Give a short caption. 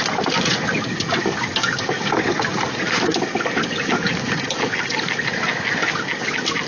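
Wet, irregular clicks and rustling of hands picking through a plastic basin heaped with freshly caught small fish, shrimp and snails.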